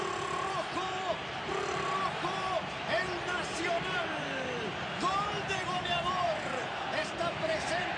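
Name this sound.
commentator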